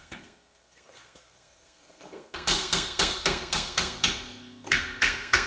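A hammer rapidly tapping a wooden stair spindle into place at the handrail, about three blows a second. It starts a couple of seconds in and breaks briefly near the middle. Two light knocks come just before.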